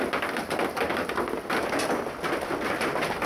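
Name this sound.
rain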